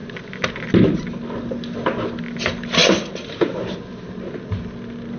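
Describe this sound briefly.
Scattered knocks and clicks at irregular intervals over a steady low hum.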